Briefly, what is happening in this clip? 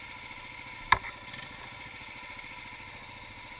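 Motorcycle engine idling steadily while stopped, heard through a helmet-mounted camera.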